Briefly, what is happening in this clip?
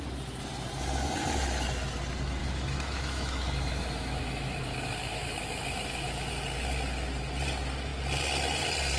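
A vehicle's engine running at low speed close by, its note swelling and easing as it is driven.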